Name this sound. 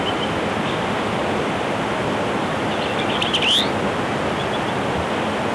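bird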